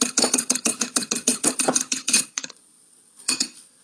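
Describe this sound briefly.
A metal fork beating eggs in a glass bowl.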